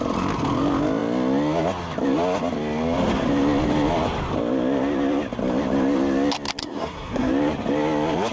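KTM 300 EXC two-stroke dirt bike engine revving up and down again and again as the throttle is worked. A few sharp knocks come about two-thirds of the way through.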